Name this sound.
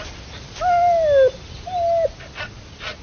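dog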